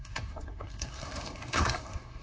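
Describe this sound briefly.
Hand-work noises from repairing a car's wiring harness: a faint click.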